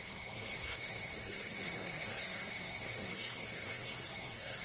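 Steady high-pitched insect trill, with scattered faint chirps.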